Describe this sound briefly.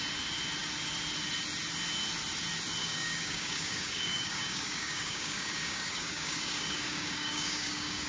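Steady industrial noise from a steel bar induction hardening and tempering line: a dense, even rush of machinery with a low hum and a few steady high-pitched whines over it.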